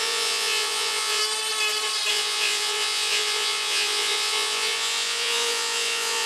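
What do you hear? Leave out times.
High-speed rotary tool with a small abrasive bit grinding flashing out of the aluminium intake port of a McCulloch Timber Bear chainsaw cylinder.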